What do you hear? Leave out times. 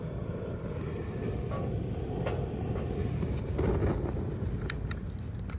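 Kindling split by batoning.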